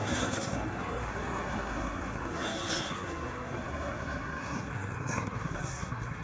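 Triumph Scrambler 900's parallel-twin engine running steadily at low revs as the motorcycle rides off slowly, picked up by a microphone inside the rider's helmet, with some wind hiss.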